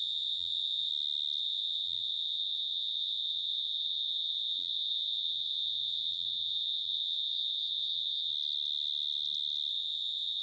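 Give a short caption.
A dế cơm, the large brown burrowing cricket (Brachytrupes portentosus), calls from the mouth of its burrow in one loud, unbroken high trill.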